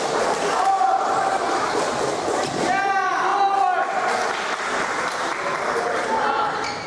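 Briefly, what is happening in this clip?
Badminton rally on an indoor court: sharp clicks of rackets striking the shuttlecock and squeaks of shoes on the hall floor, over steady crowd chatter in a reverberant hall.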